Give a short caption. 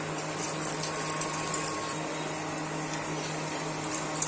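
Lentil-and-onion fritters deep-frying in hot oil.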